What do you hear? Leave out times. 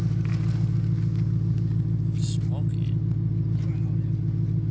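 Holden VY Commodore wagon's LS1 V8 running steadily at a constant speed right after a burnout.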